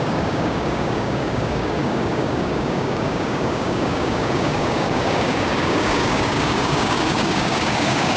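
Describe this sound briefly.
Small mountain creek waterfall, water rushing and splashing over rocks into a pool as a steady hiss.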